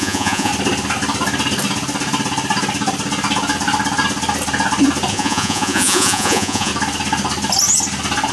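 Vacuum pump running steadily with a low mechanical hum, drawing the air out of the vacuum bag over a carbon fiber and epoxy layup. A brief hiss comes about five and a half seconds in.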